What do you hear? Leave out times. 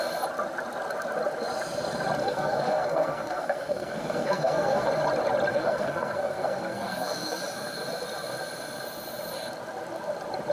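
Scuba diver breathing through a regulator underwater.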